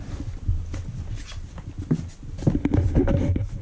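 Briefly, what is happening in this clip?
A domestic cat brushing and bumping against the camera up close: irregular fur scuffs and knocks on the microphone over a low rumble.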